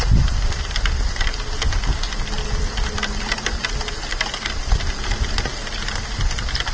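Light, irregular ticking of precipitation striking an outdoor trackside webcam's housing, over a low wind rumble on its microphone.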